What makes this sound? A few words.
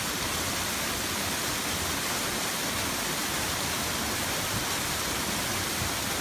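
waterfall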